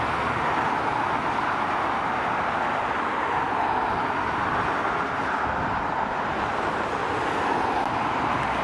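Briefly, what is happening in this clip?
Airbus A320-214's twin CFM56 turbofan engines at taxi power.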